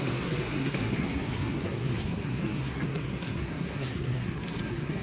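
Steady low rumble of city street ambience with distant traffic, with a few light clicks near the end.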